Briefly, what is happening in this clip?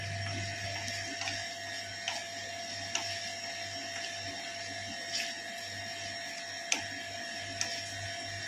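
Wooden spatula stirring and scraping diced chicken in a nonstick frying pan.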